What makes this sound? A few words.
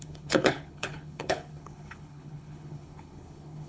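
tracing paper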